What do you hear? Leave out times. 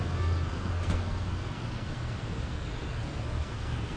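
Road traffic on city streets: a steady low rumble of engines and tyres.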